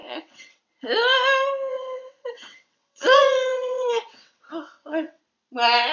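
A woman's wordless voice: two long, high, held vowel cries of about a second each, the pitch rising slightly then falling away at the end, with short small vocal sounds between them.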